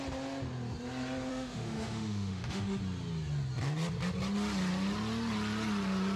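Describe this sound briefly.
Off-road racing 4x4's engine revving hard on a loose dirt climb.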